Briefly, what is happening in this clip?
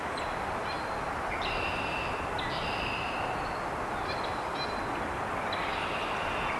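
Outdoor woodland sound: small birds calling and singing over and over above a steady rushing noise.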